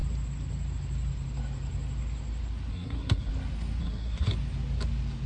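A few light clicks and taps from a retaining clip being worked down a GM steering column shaft with hand tools, the sharpest about three and a half seconds in, over a steady low hum.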